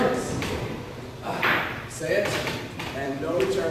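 Indistinct voices of actors speaking on a stage, echoing in a large hall, with a single sharp knock about one and a half seconds in.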